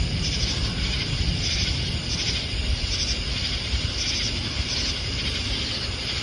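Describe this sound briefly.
Night insects calling in a steady, evenly pulsing chorus over a low rumble of distant thunder.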